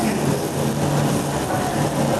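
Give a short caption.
Steady din of a busy restaurant: background chatter over a constant hiss.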